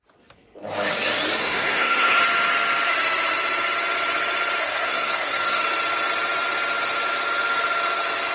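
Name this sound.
domino joiner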